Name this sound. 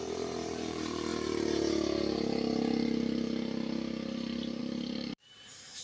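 road traffic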